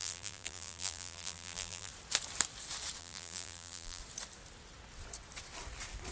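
Footsteps crunching and rustling through dry fallen leaves, an irregular crackle with two sharper cracks about two and a half seconds in.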